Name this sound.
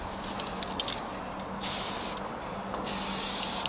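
spray can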